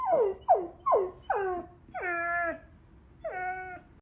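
A pet animal crying over and over: a run of short cries, each falling in pitch, then two longer, steadier cries.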